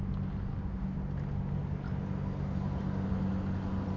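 An engine idling steadily nearby, a constant low drone that neither rises nor falls.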